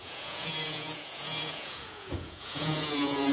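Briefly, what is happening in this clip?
Makita angle grinder with a cutting disc cutting steel plate: the motor's whine dips and recovers as the disc bites, with short pauses where it winds down in pitch.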